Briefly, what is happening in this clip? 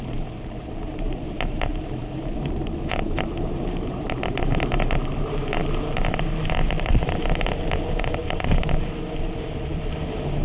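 Motorcycle engine running at road speed, its note rising and falling with the throttle, with frequent sharp clicks and rattles over it.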